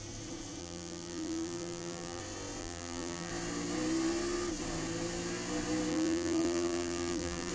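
Chevrolet Nova race car's engine heard from inside the cockpit, pulling hard out of a corner: a muffled hum that climbs in pitch, drops back briefly as it shifts up about five seconds in and again near the end.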